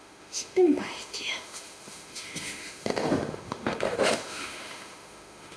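A person whispering softly, with a cluster of sharp clicks and knocks a little past the middle.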